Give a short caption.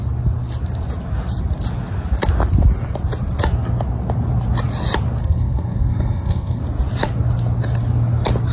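Schrade Old Timer 169OT fixed-blade knife carving a wooden stick.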